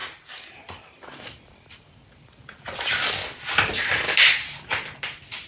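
Paper pages of a picture book rustling as they are turned by hand, with a sharp click of paper about four seconds in.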